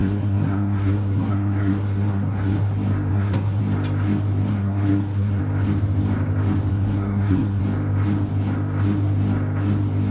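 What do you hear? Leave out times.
Beko BKY 2317 B front-loading washing machine running through its short 30-degree programme.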